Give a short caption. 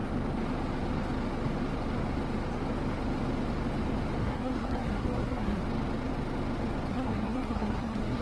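Scania L94UB bus's 9-litre five-cylinder diesel running steadily, heard from the rear of the passenger cabin: an even drone that holds one pitch, with no revving or gear change.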